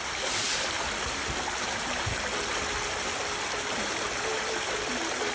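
Small rocky creek running, a steady rush of water spilling over stones, fading in over the first half-second.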